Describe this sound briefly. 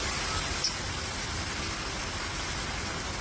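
Heavy thunderstorm rain pouring down, a steady hiss.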